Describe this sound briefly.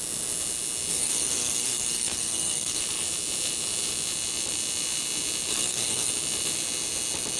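AC TIG welding arc buzzing steadily on an aluminum Harley-Davidson panhead cylinder head.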